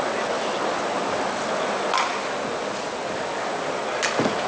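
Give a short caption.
Steady hum of indoor sports-hall ambience between badminton rallies.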